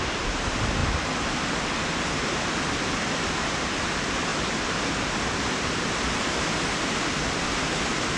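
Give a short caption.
Steady rush of a waterfall cascading over rocks, an even hiss of falling water.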